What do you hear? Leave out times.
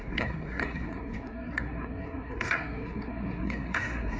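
Metal spoon and fork clinking and scraping against a ceramic plate of rice, about eight short sharp clinks spread through, over a steady low background hum.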